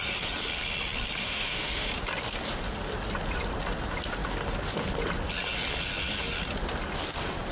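Bicycle on a rough dirt single track: the rear hub's freewheel ratchet buzzing in spells as the rider coasts, over the steady rumble and rattle of tyres and frame on the trail. The buzz stops about a quarter of the way in and returns for a while past the middle.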